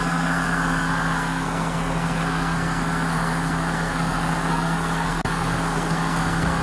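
Car engine idling with the air-conditioning blower fan on maximum, heard inside the cabin: a steady low hum with an even rush of air over it.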